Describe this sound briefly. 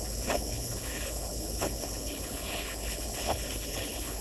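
Butane micro torch flame hissing steadily as it heats a fine silver wire ring toward fusing, with a few sharp ticks scattered through it.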